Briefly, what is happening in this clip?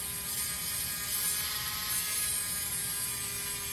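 Handheld Dremel rotary tool running with a steady high whine, its sanding wheel grinding a wooden dowel plug down flush with the guitar body; the pitch wavers slightly as the wheel is pressed into the wood.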